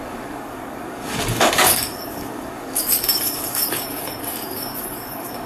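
Cat playing with a small plastic bell ball toy: a sudden scuffling rattle about a second in, then the bell jingling in a quick run of rattles as the ball rolls away.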